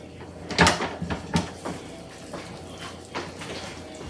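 Slow cooker's glass lid being unlatched from its clip-on strap and lifted off the stoneware crock: a few light knocks and clicks, the loudest about a second in.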